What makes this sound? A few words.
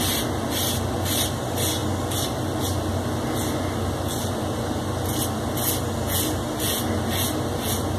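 safety razor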